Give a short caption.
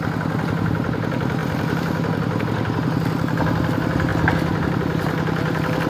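Two-wheel hand tractor's engine running steadily while it ploughs a flooded rice paddy, an even drone throughout.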